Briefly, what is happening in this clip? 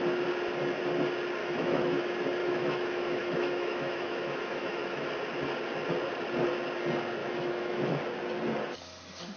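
Vacuum cleaner running steadily: a loud, even rush of air with a steady hum, its hose nozzle drawn over a cat's fur.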